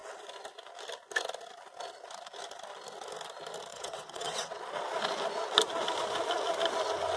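RC crawler's Fusion 1800kV brushless motor and geared drivetrain whining as the truck creeps up a steep rock face, the steady whine growing louder from about four and a half seconds in, with a few scattered clicks.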